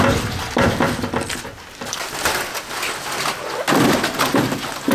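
A series of heavy knocks and thuds, about five, from hands-on building work. There are two in the first second, then three close together near the end, the first of these the loudest.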